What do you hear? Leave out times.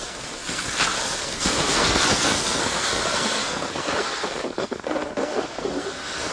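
Skis scraping and carving over packed, bumpy snow, surging louder with each turn, with wind rushing over the microphone.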